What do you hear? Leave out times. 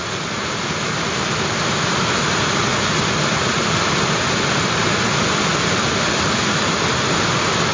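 Whitewater rapids.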